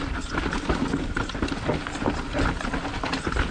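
Mountain bike rolling fast over a rough dirt trail: a dense, irregular clatter of knocks and rattles from tyres hitting rocks and roots and the bike's chain and frame, over a steady low rumble.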